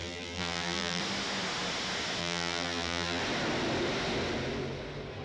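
Two nitro funny cars launching into a full-throttle drag-racing pass. A sudden, very loud engine roar starts about half a second in, holds for about four seconds, then fades as the cars run away down the track.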